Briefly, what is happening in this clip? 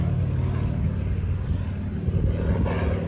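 Boeing Stearman biplane's radial engine and propeller droning steadily as it flies past overhead.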